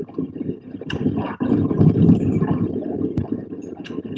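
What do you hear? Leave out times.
Long-tailed tits bathing in a shallow bird bath: water splashing and dripping in short, irregular bursts as the birds dip and flutter.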